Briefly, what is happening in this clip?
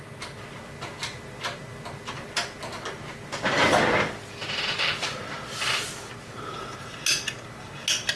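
Scattered handling noises.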